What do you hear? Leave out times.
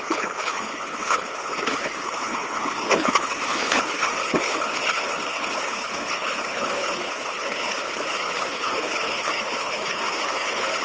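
Creek water rushing steadily over boulders.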